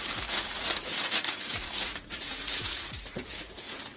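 Tissue paper and packaging crinkling and rustling as they are unwrapped by hand, in short, irregular rustles.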